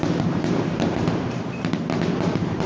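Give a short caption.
Aerial fireworks bursting overhead.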